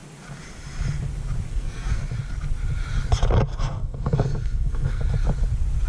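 Wind buffeting the camera microphone in an uneven low rumble that swells up about half a second in, with a few footsteps crunching on a gravel dirt track.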